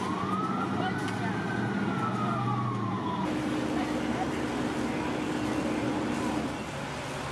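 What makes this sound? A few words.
siren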